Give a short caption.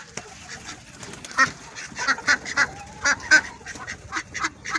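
Ducks quacking in quick, repeated calls as they scatter from a person in their pen.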